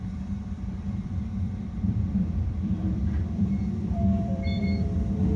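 Toyama Chiho Railway 10030-series electric train heard from the cab, its wheels rumbling louder as it rolls onto a steel truss bridge. From about halfway, the traction motor whine rises slowly in pitch as the train picks up speed.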